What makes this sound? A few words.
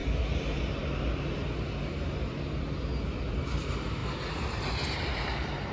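jet engine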